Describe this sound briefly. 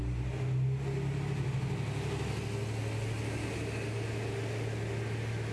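MRT300-series diesel railcar departing.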